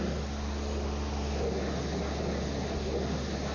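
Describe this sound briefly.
A car running.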